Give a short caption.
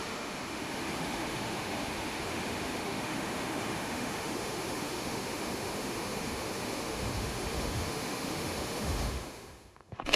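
Steady rushing roar of Yudaki Falls, an even wash of falling water.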